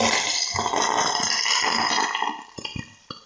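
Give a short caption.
Chopped onion, garlic, chillies and curry leaves sizzling in hot oil in a steel pot, stirred with a steel spoon, for a tadka.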